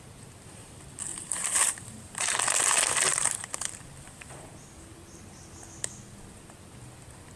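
Crab shell being cracked and broken apart by hand while eating: a short burst of crackling and crunching, then a longer, louder one, and a single sharp click about six seconds in.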